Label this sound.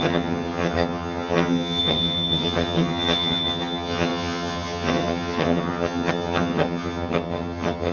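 freight car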